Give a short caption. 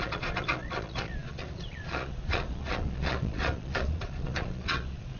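Screwdriver working a screw out of the metal headlight trim on a Ford F-150: a run of irregular small clicks and scrapes of metal on metal, over a steady low hum.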